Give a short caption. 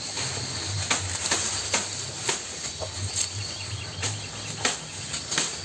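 Cattle biting and chewing grass stalks from a trough.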